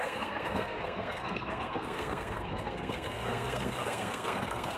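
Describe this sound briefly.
Heavy rain falling on a car's roof and windscreen, heard from inside the cabin, over the car's running engine and tyres on a flooded road.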